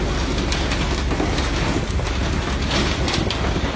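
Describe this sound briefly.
Steady rain-like hiss of a pole-and-line fishing boat's water sprayers showering the sea surface, over a steady low rumble, with frequent short sharp slaps and clicks as hooked fish hit the deck.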